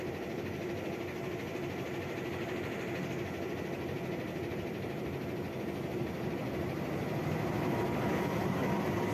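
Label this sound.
locomotive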